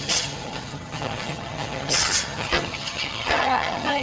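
A car engine running with a steady low rumble, with a few brief voices near the end.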